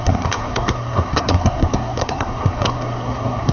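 Typing on a computer keyboard: a run of irregular clicking keystrokes, sparser near the end, over a steady low hum.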